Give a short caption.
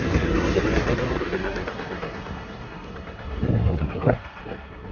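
A passing train.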